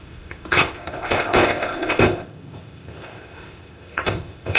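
Wire lower dish rack rolled back into a dishwasher tub, giving light rattles and clicks for about a second and a half. Near the end the dishwasher door is pushed shut, with two sharp clicks as it latches.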